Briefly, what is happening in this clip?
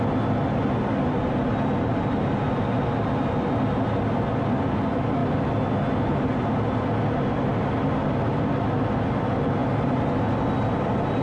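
Steady cockpit noise of an F-16 fighter in flight, a continuous dense drone of jet engine and airflow past the canopy.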